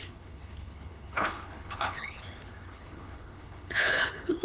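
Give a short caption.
A few brief, soft sounds on a quiet background.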